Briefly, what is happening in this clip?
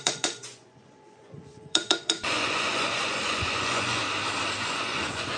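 Gas torch flame hissing steadily as it heats the hub of a cast-iron engine pulley held in a gear puller, to free it from the shaft. Before it comes a quick run of sharp metallic knocks, and after it scattered metal clinks and knocks from tools.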